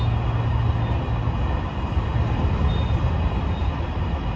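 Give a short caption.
JR East E721 series electric train running along the line, heard from inside the car.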